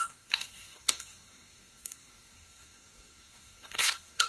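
A few faint, sharp clicks spread out with a quiet gap in the middle: a small cluster at the start, a single click about a second in, and another cluster near the end.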